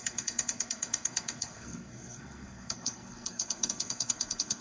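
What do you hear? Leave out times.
ROCCAT Burst Pro Air gaming mouse's rubberized scroll wheel being rolled, ticking through its notches in rapid runs of clicks with short pauses between them.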